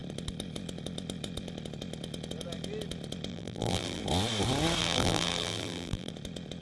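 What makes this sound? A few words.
chainsaw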